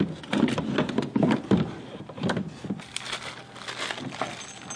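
A plastic bag of drain parts crinkling and rustling as it is handled, with light clicks. The sounds are busiest in the first three seconds and then thin out.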